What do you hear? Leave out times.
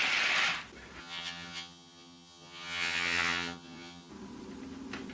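HO scale model well cars being handled and set on the track: small plastic clicks and several short bursts of rushing noise.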